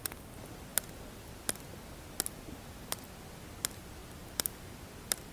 Soundscapes > Nature
Quiet afternoon atmospheric recording with water dripping in close proximity, after a rainstorm in the Cycladic island of Tinos, Greece. This audio was recorded outside the monastery of Katapoliani in the Isternia/Pirgos area in November 2025.